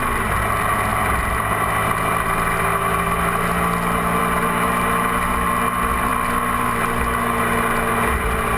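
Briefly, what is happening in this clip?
A 250 cc twin-cylinder sport motorcycle's engine running under way.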